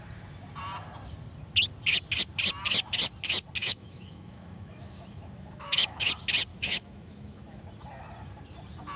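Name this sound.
thrush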